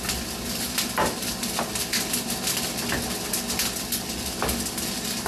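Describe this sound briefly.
Green beans and egg frying in a pan on a gas burner, sizzling steadily, with frequent clicks and scrapes of a spatula stirring against the pan.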